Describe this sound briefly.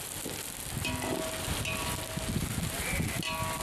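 Chopped onions sizzling in oil in an aluminium pot while a steel spoon stirs and scrapes them.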